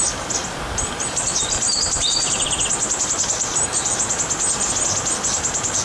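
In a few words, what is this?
honeyeater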